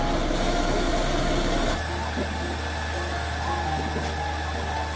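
Induction cooktop heating a pot of water, a steady electrical hum with fan noise; about two seconds in it drops abruptly to a quieter, lower steady hum.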